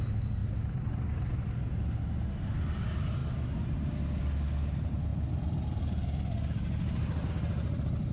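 Motorcycle engines running at low road speed, a steady low engine sound with no breaks.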